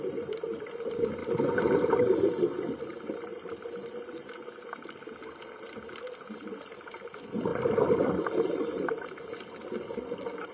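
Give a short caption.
Scuba breathing heard underwater.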